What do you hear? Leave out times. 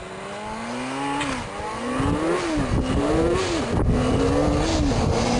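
Quad bike engine accelerating toward the listener and growing louder.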